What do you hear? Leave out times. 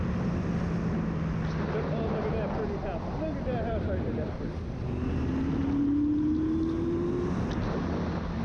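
Suzuki Bandit 600's inline-four engine pulling up through the revs and easing off again as the motorcycle rides along, with wind noise on the microphone.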